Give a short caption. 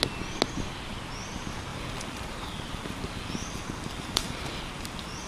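Thin sticks snapped by hand.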